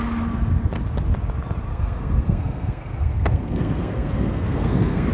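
Wind buffeting the microphone of a moving vehicle, a heavy uneven rush with road and engine rumble underneath. There is a single click a little past halfway.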